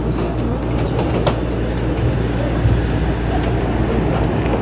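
Shonan Monorail 5000-series suspended monorail car running along its beam, heard from the front cab: a steady low hum and rumble with a few faint clicks.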